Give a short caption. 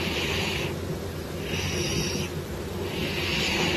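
Sleeping cat snoring.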